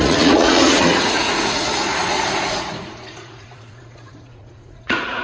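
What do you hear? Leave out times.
A wall-hung American Standard Afwall toilet flushing on its flushometer valve.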